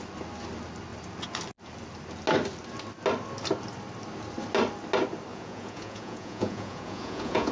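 Pieces of steamed besan (gram-flour) roll are dropped one at a time into boiling broth, each landing with a short splash. There are about eight or nine splashes spaced a second or so apart, over the steady bubbling of the broth.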